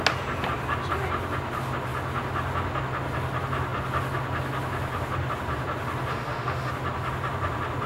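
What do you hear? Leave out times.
A boxer bitch in labour panting steadily while whelping.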